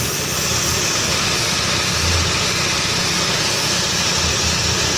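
Air spray gun hissing steadily as it sprays clear coat onto car-body paintwork.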